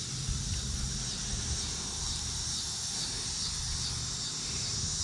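Insects, crickets or similar, chirring steadily in a high, even drone, over a constant low rumble on the microphone.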